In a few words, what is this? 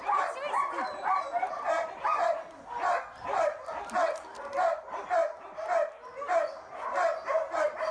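dog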